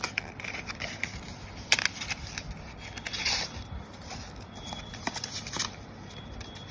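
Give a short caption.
Paper documents from a phone box being handled and opened.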